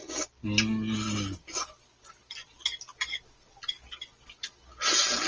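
Eating at a table of food in black bowls: chopsticks and a spoon clicking and scraping against the dishes with small mouth sounds, then a loud slurp near the end. A short hummed "mm" about a second in.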